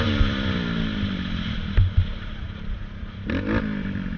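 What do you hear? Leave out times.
Youth ATV (quad) engine revving up and falling back again and again as it is ridden over a rough dirt trail, with scattered knocks and rattles from the machine.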